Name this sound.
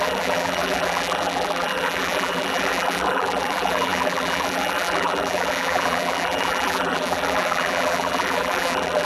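vacuum cleaner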